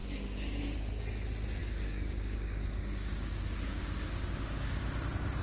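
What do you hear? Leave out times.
Engines of an ATV and a snowmobile passing on a snowy track, the ATV (a Rosomakha Extreme Plus) pulling the running snowmobile behind it on a tow rope.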